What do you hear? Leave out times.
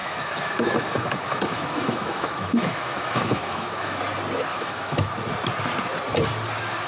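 Irregular plastic clicks, knocks and scrapes of a cabin air filter cartridge being handled and slid in its housing behind the glovebox, over a faint steady hum.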